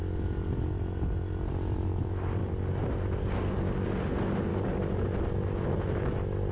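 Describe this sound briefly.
Lexmoto Viper 125 motorcycle engine running at a steady cruise. Its note shifts in pitch a few times as the revs change, with wind rushing over the microphone.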